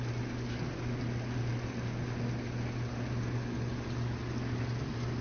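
Pieces of beef and ribs sizzling and bubbling in their juices in a pan, a soft steady crackle. A steady low hum runs underneath.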